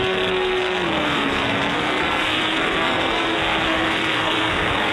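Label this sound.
model airplane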